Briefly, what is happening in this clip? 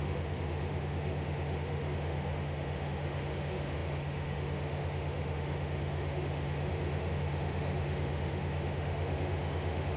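Hawker Sea Fury T20's radial piston engine and propeller running steadily in flight, heard from inside the cockpit, with a steady high hiss over the engine note.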